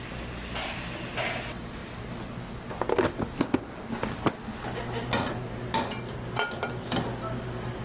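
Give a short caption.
Kitchen handling sounds: filling scraped from a bowl into a plastic storage box.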